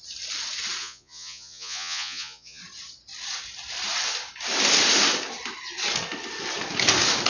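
Crinkling and rustling of a crumpled plastic sheet as a toddler's hands grab and pull at it, in irregular bursts, loudest about four and a half seconds in.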